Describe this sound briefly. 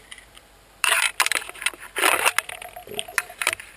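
Clicks, clinks and rustling from handling a dismantled Z Plus butane lighter insert close to the microphone.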